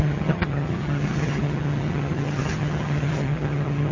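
Steady low machine hum of a sewing workshop, with soft rustling as hands handle and fold upholstery fabric. Two sharp knocks about half a second in.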